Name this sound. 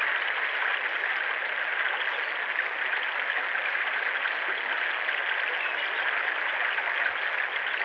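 river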